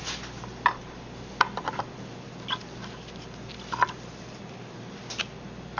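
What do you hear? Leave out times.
Scattered sharp clicks and knocks of a knife, bone and gloved hands against a wooden cutting board as a smoked beef rib is taken off the bone and cut, over a steady low hum.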